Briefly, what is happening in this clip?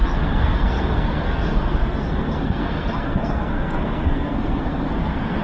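Outdoor background noise: a steady low rumble and hiss.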